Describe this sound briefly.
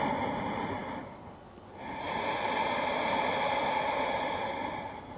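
A person breathing slowly and deeply close to the microphone.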